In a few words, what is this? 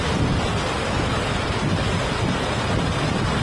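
floodwater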